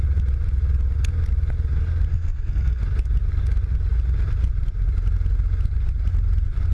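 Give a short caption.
ATV engine running as it drives along, heavily buffeted by wind on the microphone.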